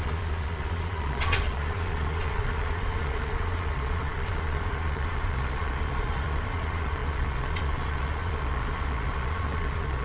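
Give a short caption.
Diesel railcar idling while it stands still.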